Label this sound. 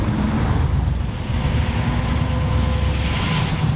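car engines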